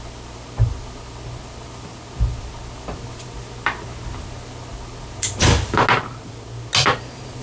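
Handling noises at a fly-tying vise: a few soft knocks, then a quick cluster of sharp clicks and taps about five and a half seconds in and another just after seven, over a faint low hum.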